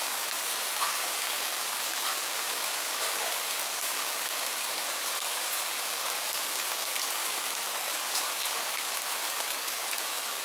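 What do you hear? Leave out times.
Steady rain falling, a continuous hiss with frequent small drop ticks scattered irregularly through it.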